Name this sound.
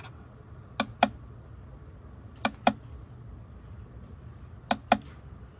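button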